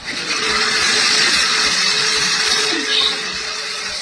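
A door's lever handle clicks, and about half a second later a loud, steady rushing noise starts, with a faint steady low hum beneath it.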